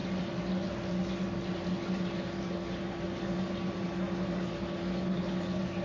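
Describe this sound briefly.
Aquarium aeration running: a steady electric hum with air bubbles streaming from an air stone into the tank water.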